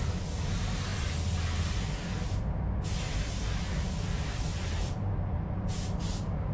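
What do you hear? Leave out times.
Pneumatic paint spray gun hissing as it sprays a car body, with the hiss stopping for a moment several times, over a steady low rumble.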